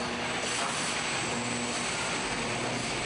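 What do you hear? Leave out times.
Steady factory-floor machinery noise from a robotic pickup-truck assembly line, with a low hum that keeps coming and going and repeated short bursts of high hiss.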